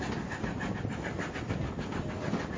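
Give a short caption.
Steam-hauled passenger train running, heard from a carriage window behind an LMS 4F 0-6-0 locomotive.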